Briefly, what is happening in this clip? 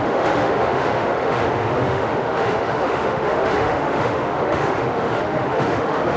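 KiHa 40 diesel railcar running, heard through an open window: steady running noise with wheels clicking over rail joints. It is loud, with a heavy rumble, while the train crosses a river bridge.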